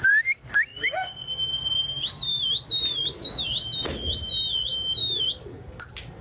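A person whistling loudly to a flock of flying pigeons: a few short rising chirps, then a long high held whistle broken by warbling trills that stops about five and a half seconds in. A sharp snap sounds about four seconds in.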